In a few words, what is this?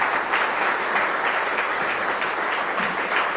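applause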